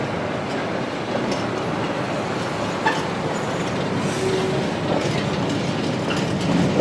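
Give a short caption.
Freight train hopper wagons rolling slowly through sidings, wheels clicking and clanking over the track, with a faint squeal from the wheels now and then.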